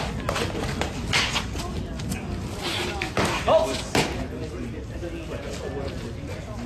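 Sharp knocks of fighting sticks striking during a sparring exchange: one hit about one and a half seconds in, then a quick cluster of three around three and a half seconds in, over background voices.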